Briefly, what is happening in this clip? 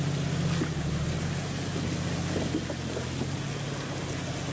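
Shallow mountain stream rushing over rocks.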